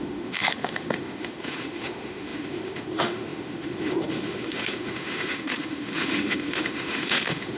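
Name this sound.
crunching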